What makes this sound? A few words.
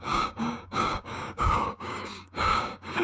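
breathing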